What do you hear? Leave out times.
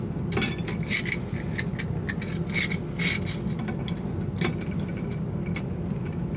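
Knipex pliers wrench handled on a brass plumbing fitting: irregular short metallic clicks and scrapes as its sliding jaw is adjusted and clamped onto a nut, over a steady low hum.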